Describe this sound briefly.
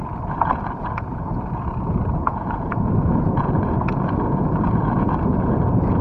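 Wind rushing over the camera microphone and tyre noise from a mountain bike riding over wet pavement, swelling and easing with speed, with scattered small clicks and rattles from the bike.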